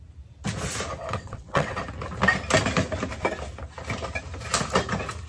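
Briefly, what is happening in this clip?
Rummaging in a white plastic drawer unit.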